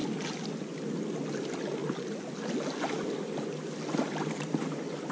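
Steady wash of small waves lapping against the rocky lakeshore and wind on the camera, with scattered light taps; near the end, footsteps on the stony bank as someone walks up.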